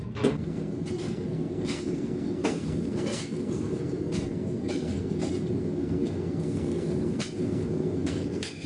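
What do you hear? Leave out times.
Stick-welding arc with a steady buzz and hum, broken by sharp metal knocks, as a steel rod is welded onto a trowel blade.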